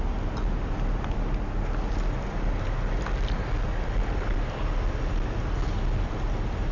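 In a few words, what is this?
background noise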